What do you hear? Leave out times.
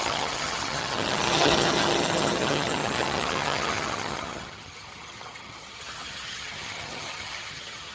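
Ocean surf.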